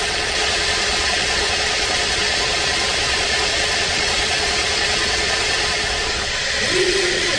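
Bambu Lab 3D printers running: a steady fan whir with motor tones that shift in pitch, and a brief low knock near the end.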